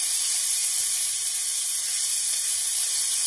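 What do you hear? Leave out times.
Sliced onions and whole spices frying in oil in a stainless steel pan, sizzling steadily while being stirred with a silicone spatula.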